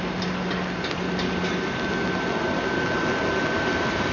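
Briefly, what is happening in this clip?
VR electric multiple-unit train running past along the station tracks.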